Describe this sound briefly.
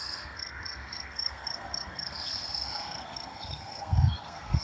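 Crickets chirping in a faint, even pulse.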